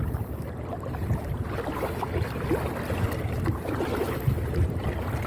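Water sloshing and swishing around legs as people wade through fast-flowing, thigh-deep water, an uneven run of splashy strokes.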